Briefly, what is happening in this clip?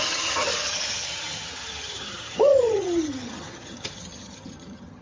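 Angle grinder cutting into a steel steering knuckle, a steady high whine with a hiss of grinding.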